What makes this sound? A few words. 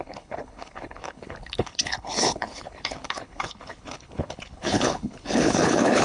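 eating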